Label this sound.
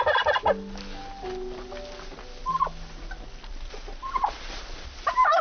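turkey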